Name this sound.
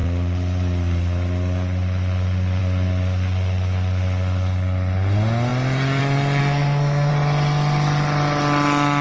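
airplane engine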